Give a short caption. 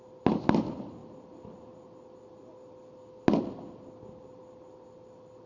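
Professional aerial firework shells bursting overhead.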